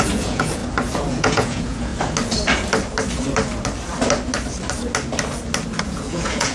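Chalk writing on a blackboard: a run of sharp, irregular clicks and taps as numbers and commas are struck onto the board.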